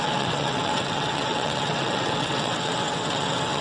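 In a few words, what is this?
tractor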